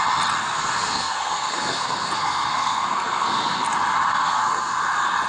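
MiG-29M2's twin jet engines running at low thrust as it taxis: a steady rushing noise with a thin high whine.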